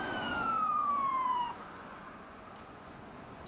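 Police car siren wailing: one sweep rising and then falling in pitch, which cuts off abruptly a little over one and a half seconds in.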